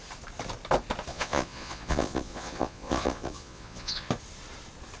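Irregular light knocks, taps and rustles of hands handling a plastic toy pony and a cardboard toy box.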